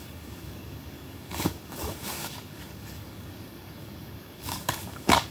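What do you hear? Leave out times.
Plastic DVD case being handled and turned over by hand.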